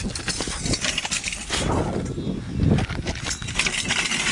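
A heavy steel gun safe being heaved upright by several men on a concrete pad: scraping, knocks and clatter as the steel body tips and settles onto its base.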